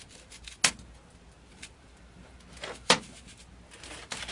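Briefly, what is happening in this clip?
Scattered small clicks and knocks of objects being handled.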